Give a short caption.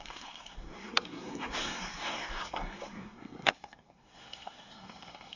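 Fishing reel being cranked during a topwater retrieve, a fast run of fine ticks, with water trickling and lapping around the kayak.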